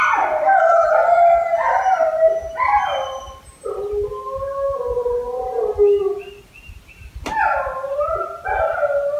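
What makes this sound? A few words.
dog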